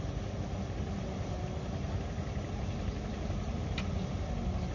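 Kubota M6040SU tractor's diesel engine idling steadily, with a single short click about four seconds in.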